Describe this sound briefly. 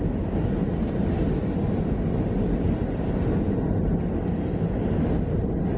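R46 subway car running at speed through a tunnel, heard from inside the car.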